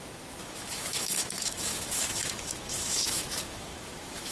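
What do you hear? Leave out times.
Nylon tent fabric rustling and crinkling as it is spread out and handled, in short bursts with a few sharp clicks.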